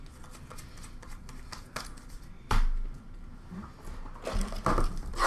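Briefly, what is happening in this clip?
A hockey card blaster box and its foil packs being torn open by hand: crinkling wrappers and ripping cardboard in irregular bursts, with a few sharp tears.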